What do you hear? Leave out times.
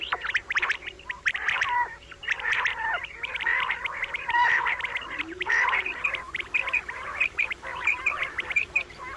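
Common quail calling: a dense, unbroken run of short calls, several birds' calls overlapping one another.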